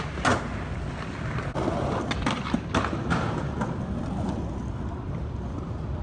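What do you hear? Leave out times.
Skateboard wheels rolling over granite and concrete, broken again and again by the sharp clacks of boards popping and landing.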